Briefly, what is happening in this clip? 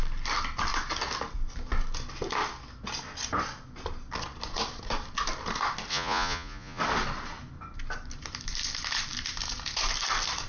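A box of Upper Deck Trilogy hockey cards and its packs being torn open by hand: tearing of the wrapping and crinkling of the pack wrappers, with sharp clicks and knocks of handling.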